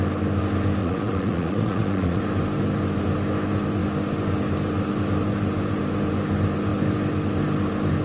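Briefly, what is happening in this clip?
Steady electrical hum with even hiss: room tone through the microphone.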